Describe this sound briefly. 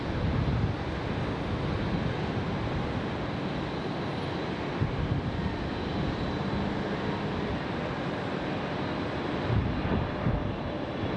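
Jet airliner engines.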